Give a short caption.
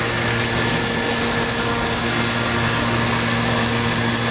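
5-axis CNC milling machine running a cut: a steady high spindle whine over a continuous machine hum and noise, unchanging throughout.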